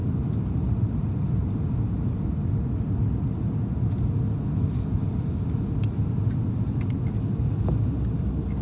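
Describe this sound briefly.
Airbus A340 cabin noise: a steady low roar of the engines and airflow.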